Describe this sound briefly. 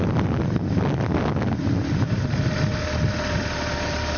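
BMW GS motorcycle engine running under way along a winding road, with heavy wind and road noise. The engine note rises and falls a few times with the throttle.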